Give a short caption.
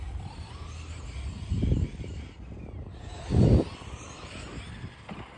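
Brushless RC truck driving over grass and gravel, with rushes of motor and tyre noise as it speeds up and slows down several times.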